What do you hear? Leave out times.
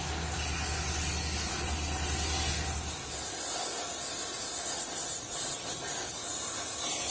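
Gas torch flame hissing steadily as it heats a cast iron tractor transmission housing.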